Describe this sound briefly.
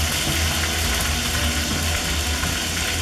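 Rabbit pieces sizzling steadily as they sear and brown in a clay cazuela, over a constant low hum.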